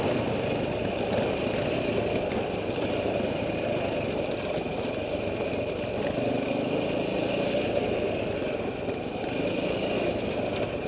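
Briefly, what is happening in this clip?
KTM enduro dirt bike engine running as the bike rides down a rocky dirt trail, heard from the rider's helmet, its note steady with a few brief swells in revs.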